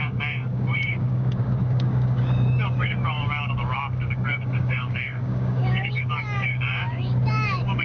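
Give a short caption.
Engine of an open-air park tour train running steadily under load, a constant low drone, with voices over it.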